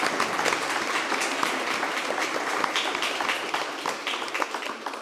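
An audience of about a hundred applauding: a dense, steady stream of hand claps that tails off near the end.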